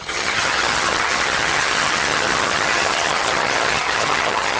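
Audience applauding: dense, steady clapping that starts suddenly just after a sharp knock at the very start.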